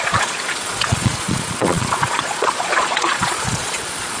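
Canoe being paddled on calm water: irregular small splashes and drips from the paddle, with a few low knocks.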